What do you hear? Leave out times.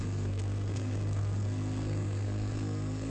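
Polaris RZR side-by-side's engine running loud under changing throttle while driving a dirt trail, heard from inside the open cab.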